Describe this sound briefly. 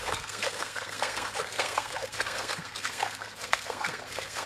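Muddy water splashing as it is scooped and thrown by hand out of a drained canal bed.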